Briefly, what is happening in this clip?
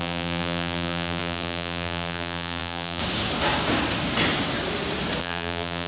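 Puris deep-frying in hot oil in an iron kadhai: a steady sizzle with a few brief louder crackles.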